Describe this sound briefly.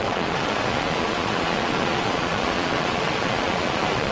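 Furnace blower running, a steady loud rush of air with a faint steady whine, from the open cabinet while the furnace runs for its temperature-rise check.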